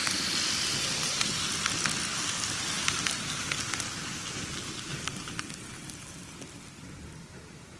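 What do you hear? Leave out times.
Microace N-gauge model electric train running along the track: a steady crackling hiss with scattered sharp clicks.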